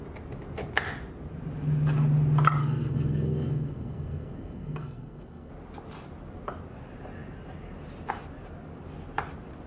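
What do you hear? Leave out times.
Knife cuts through firm vegetables onto a wooden chopping board. A crinkle-cut knife slices potatoes and carrots.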